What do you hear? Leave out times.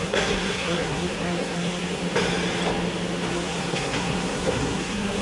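Kia HC800 horizontal machining center's automatic tool changer swapping a 50-taper tool in the spindle, over the machine's steady hum. It gives a handful of sharp clunks, a couple with a short hiss, as the arm grips, pulls and seats the tools.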